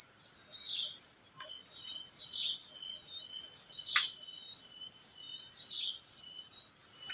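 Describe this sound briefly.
Steady high-pitched insect drone, with short bird chirps now and then.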